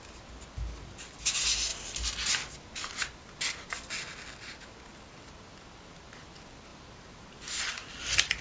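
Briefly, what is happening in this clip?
A sheet of printed paper rustles and crinkles in irregular bursts as hands unfold and fold it, with quiet gaps between.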